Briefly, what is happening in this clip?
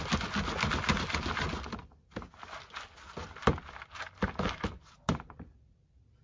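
Compost being shaken and rubbed through a plastic garden sieve over a plastic tub.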